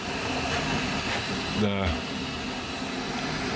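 Flashforge 3D printer running near the end of a print: a steady whir from its fans and motors at an even level.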